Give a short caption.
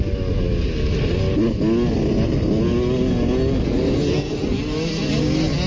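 2022 Yamaha YZ125X's two-stroke single-cylinder engine being ridden hard, its pitch rising and falling over and over as the throttle is opened and rolled off, with brief dips between.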